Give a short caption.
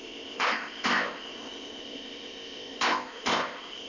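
Electric motor and hydraulic pump of a car lift running steadily as it raises the car body off the lowered engine and subframe.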